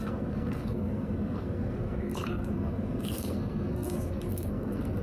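Close-mic eating sounds of a lettuce wrap being bitten and chewed: wet squishy chewing with a few short crunches and mouth smacks, over a steady low hum.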